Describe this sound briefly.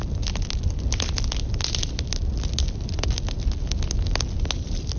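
Log fire crackling: a steady stream of sharp pops and snaps, some much louder than the rest, over a low rumble of burning.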